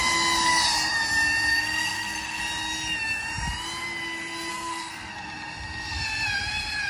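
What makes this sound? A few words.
RC airboat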